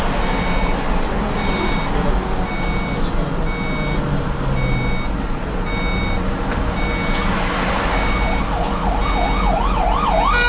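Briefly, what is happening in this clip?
Škoda 27Tr trolleybus running in service.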